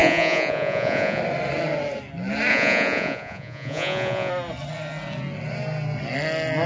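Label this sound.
sheep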